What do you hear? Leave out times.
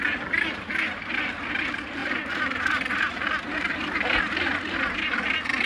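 Northern gannet colony calling: many birds' croaking calls overlap without a break in a continuous chorus.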